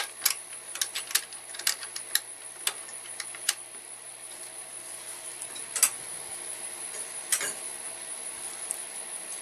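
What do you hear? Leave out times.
Hand tools clinking and clicking against the metal of a riding mower's carburetor mounting as a bolt is worked into place.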